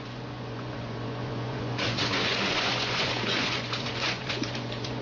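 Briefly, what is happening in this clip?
Cats play-fighting.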